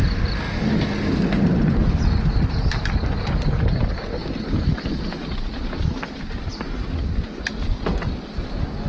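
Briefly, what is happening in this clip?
Mountain bike rolling down a rough dirt trail.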